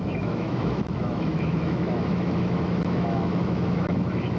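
A vehicle engine running steadily: a low hum over rumbling noise.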